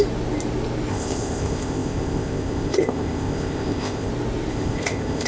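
A few light clicks and taps of kitchen tongs against a glass canning jar as cooked chicken pieces are packed into it, the loudest about two and a half seconds in, over a steady low hum.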